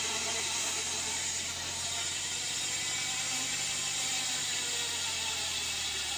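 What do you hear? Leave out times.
Tractor engine running steadily under load, driving a circular saw bench as a log is fed lengthwise through the blade. The sound is loud and continuous.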